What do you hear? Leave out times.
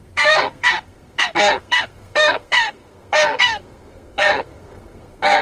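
A flock of taiga bean geese honking in flight.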